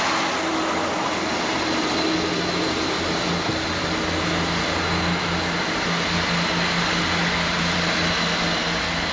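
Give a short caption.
Class 158 diesel multiple unit pulling away from the platform under power, its underfloor diesel engines running steadily.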